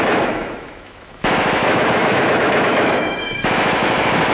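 Rapid gunfire, a dense crackle of many shots. It fades away about a second in, then starts again suddenly and keeps going, the sound of an outbreak of shooting at a jailbreak.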